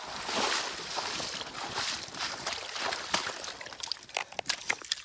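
Water splashing and sloshing in a shallow stream as a hooked trout thrashes and is brought to a landing net: dense at first, thinning to scattered splashes and sharp clicks over the gravel after about four seconds.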